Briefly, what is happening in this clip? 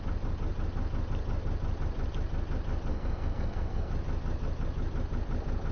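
Fishing boat's engine idling steadily with a dense, even, rapid throb.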